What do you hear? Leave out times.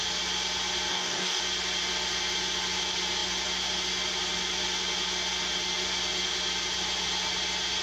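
End mill cutting 2017 aluminium in a CNC milling machine: steady spindle and cutting noise with a high whine.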